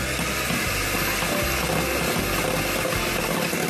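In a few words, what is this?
hand mixer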